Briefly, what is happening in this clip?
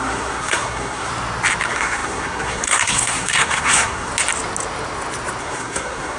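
Small clicks and scrapes of fine wire being handled against the metal pins of a plastic multi-pin connector.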